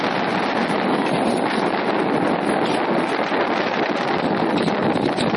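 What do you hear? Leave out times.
Strong wind buffeting the microphone aboard a small sailing dinghy.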